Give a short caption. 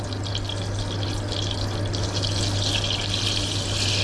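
Butter melting and frothing in a stainless steel saucepan over a gas flame.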